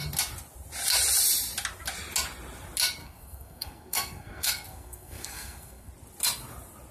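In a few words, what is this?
pull-chain switch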